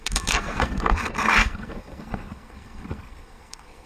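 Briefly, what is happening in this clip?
Handling noise from a covered action camera: fabric rubbing and scraping over the microphone, with irregular knocks and clatters throughout.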